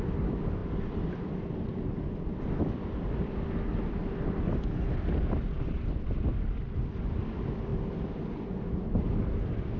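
Strong wind buffeting the microphone, a dense low rumble with no letup, over a faint steady hum.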